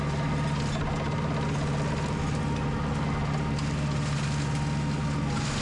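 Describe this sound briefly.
Small tractor engine running steadily under load while its mulcher shreds dense, years-old blackberry brambles.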